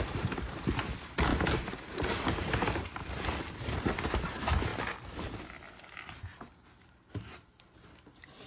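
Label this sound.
handling noise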